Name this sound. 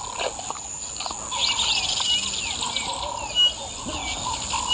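bird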